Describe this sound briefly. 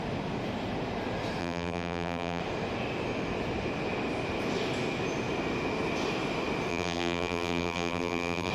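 Moscow metro train pulling into the station and braking to a stop: a steady heavy rumble of wheels on rail.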